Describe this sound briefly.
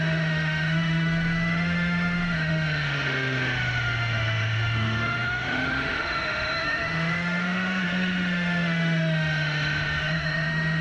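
Motorcycle engine rising and falling in pitch as the throttle is opened and closed through a series of bends, over steady wind and road hiss.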